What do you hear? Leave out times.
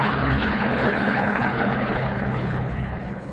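Four Wright R-3350 radial engines of a B-29A Superfortress at takeoff power during the takeoff roll and liftoff: a loud, steady, deep engine drone with propeller noise.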